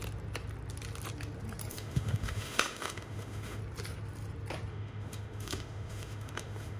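Foil and paper wrapping crinkling and rustling as it is cut with small scissors and unfolded by hand to uncover a Zippo lighter, with one sharper click about two and a half seconds in.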